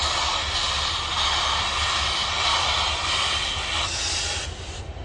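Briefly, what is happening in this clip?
Steam whistle of Union Pacific 4014.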